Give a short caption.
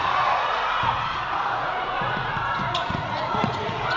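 Live sound of a basketball game in a gym: many voices of players and spectators calling out, with a basketball bouncing on the hardwood court. The voices swell louder at several points.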